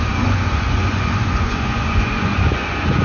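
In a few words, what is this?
vehicle engine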